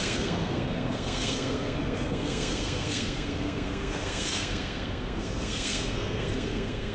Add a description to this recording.
near one of the main entrance gates. (geek note: SD702 audio technica BP4025)